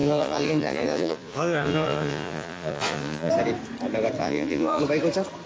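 People talking in several short stretches, probably an unrecorded conversation between men at close range.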